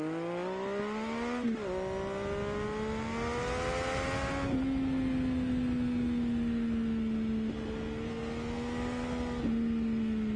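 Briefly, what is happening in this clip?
Triumph Street Triple 675's inline three-cylinder engine through an Arrow 3-2 exhaust with dB-killer, heard from the rider's seat while riding.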